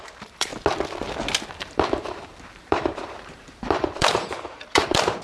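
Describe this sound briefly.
Semi-automatic pistol fired in rapid strings, many shots in quick pairs with sharp reports and short echoes, two shots per target. The strings are broken by short pauses as the shooter moves between positions.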